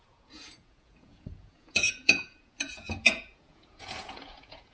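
Metal fork clinking against a dinner plate in a few short taps, two about two seconds in and three more about a second later, followed by a soft rustle.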